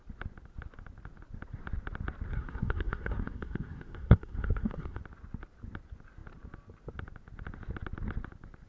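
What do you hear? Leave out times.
Mountain bike clattering down a loose, rocky trail, picked up close to the rider.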